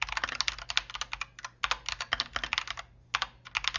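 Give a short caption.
Typing on an Akko 3098S 98% mechanical keyboard: a steady, fast run of keystrokes, with short pauses between bursts of typing.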